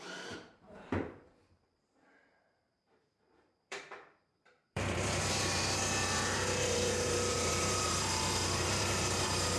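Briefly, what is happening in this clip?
Tractor-driven circular saw bench running and ripping long boards: a loud, steady machine sound with the tractor engine's low hum beneath and the blade's tone wavering.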